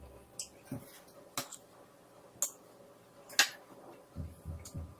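Metal teaspoon clicking faintly against small glass dessert cups while filling is spooned in: about five light clicks spread over a few seconds, then a few soft low knocks near the end.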